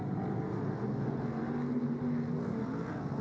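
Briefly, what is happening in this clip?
Several BriSCA F1 stock cars' V8 engines racing round the oval, loud and continuous, their pitch rising and falling as the cars accelerate and back off through the bends.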